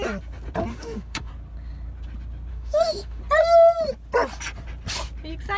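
Alaskan malamute whining and yelping excitedly in a run of short, high, bending cries, the longest and loudest a little under four seconds in. A short sharp noise follows about five seconds in.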